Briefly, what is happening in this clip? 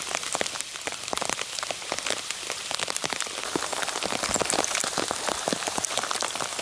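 Hailstones falling on a sandy beach in a dense patter of countless small ticks.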